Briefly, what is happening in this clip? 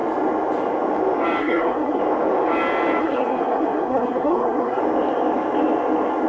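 O-scale model train cars rolling past on three-rail track: a steady rumble of metal wheels on the rails.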